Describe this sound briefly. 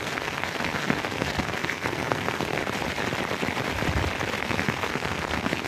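Steady rain falling, a dense, even patter of drops on the ground and surrounding surfaces.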